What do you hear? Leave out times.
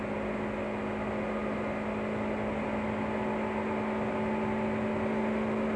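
Running sound heard aboard a Seibu 2000 series field-chopper-controlled electric motor car: a steady hum over rolling noise, its pitch creeping slowly upward and growing a little louder as the train gains speed.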